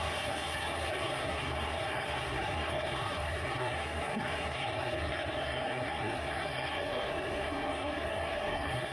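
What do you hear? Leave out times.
New Holland 8060 tracked rice combine harvester at work harvesting.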